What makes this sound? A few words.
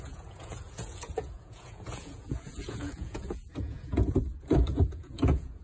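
gear shifter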